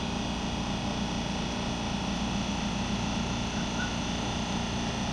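Passenger train running, a steady rumble and hiss with several held tones that does not change.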